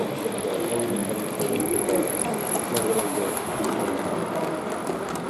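Exhibition-hall background: indistinct chatter of many voices with a steady faint high whine and scattered light ticks.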